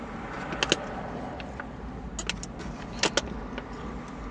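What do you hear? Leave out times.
Eating with a white plastic spoon from a foam takeout container: scattered sharp clicks and light scrapes and rustles, over a steady low hum in the car cabin.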